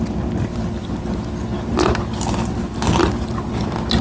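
Close-up eating sounds: chewing with a few short crisp crunches and mouth clicks from crispy fried food, the loudest about two seconds in.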